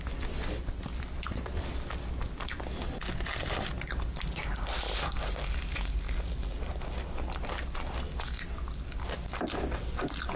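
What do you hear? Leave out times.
Close-miked chewing and wet mouth smacks of a person eating khichdi and curry by hand, with squelching as fingers mix the soft rice on a steel plate. The sound is a constant, irregular run of sharp little clicks and smacks.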